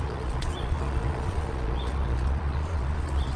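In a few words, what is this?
bird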